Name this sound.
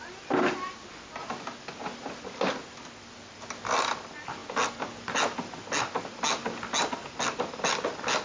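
ratchet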